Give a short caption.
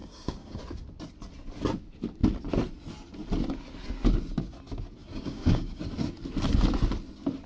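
Cardboard box and foam packing being handled as a new car AC condenser is unpacked: irregular rustling, scraping and knocks.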